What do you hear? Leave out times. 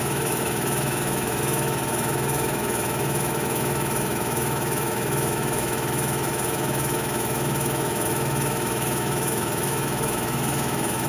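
Steady mechanical whir and hum of a running film projector, with an even hiss.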